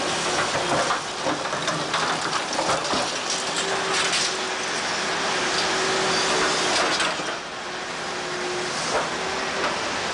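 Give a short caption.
Liebherr R964 hydraulic excavator's diesel engine running under load as its bucket digs into and scrapes through brick and concrete rubble, with crunching and clattering of debris.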